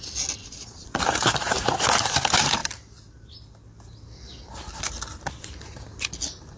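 Small cardboard bulb box being handled and shaken, with a dense rustling rattle for about two seconds starting half a second in, then quieter rustling and a few sharp clicks of the cardboard flaps. The rattle comes from loose shards of broken glass inside, the sign of a bulb crushed in transit.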